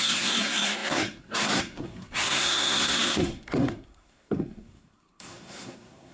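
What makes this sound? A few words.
cordless drill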